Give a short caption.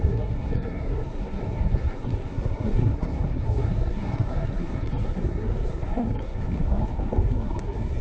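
Class 380 Desiro electric multiple unit running, a loud steady rumble with faint steady tones above it.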